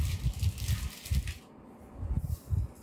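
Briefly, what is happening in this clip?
Clear plastic packaging bag rustling and crinkling in fits as it is pulled and pushed down off a newly unboxed baby carry cot, with a few dull knocks from handling.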